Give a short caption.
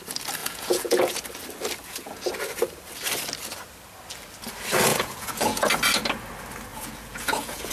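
Handling noises of a gloved hand working the ribbed accessory drive belt off the engine's pulleys: scattered rustles, scrapes and light knocks at an uneven pace.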